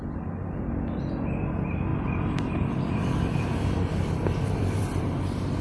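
Outdoor background noise: a steady low rumble, with a faint run of short, evenly spaced high chirps in the middle and a single click.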